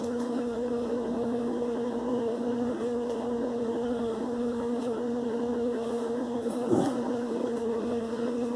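A steady electrical hum with an even pitch, and one brief rising sound about six and a half seconds in.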